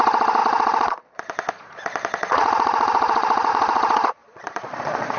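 Airsoft rifle firing on full auto in rapid, evenly spaced bursts: about a second of fire, a brief quieter burst, then a longer burst of about two seconds, with another starting near the end.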